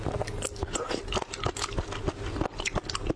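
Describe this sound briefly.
Close-miked wet mouth sounds of eating mud snails: a rapid, continuous run of sucking, slurping and lip-smacking clicks as the meat is sucked from the thin shells.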